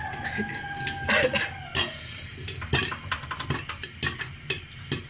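Popcorn kernels popping in hot oil inside a lidded aluminium pot on a gas flame: scattered, irregular "pat pat" pops against the lid over a faint sizzle.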